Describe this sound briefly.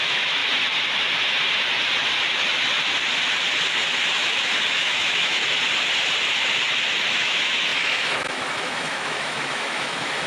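Steady rushing hiss of water at a rolling boil in a metal cooking pot.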